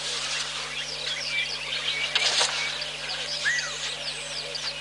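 Many small birds chirping in the bush, a dense scatter of short, falling chirps. There are two sharp clicks about halfway, over a steady low hum.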